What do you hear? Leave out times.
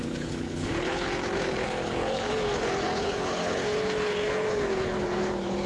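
Formula Offroad car's engine revving hard under load as it climbs a steep sand hill.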